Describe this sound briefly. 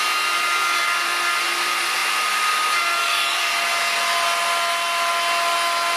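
Erbauer electric router fitted with a 12.7 mm Trend round-over bit, running at full speed as it cuts a rounded edge along a southern yellow pine shelf: a steady motor whine over the cutting noise.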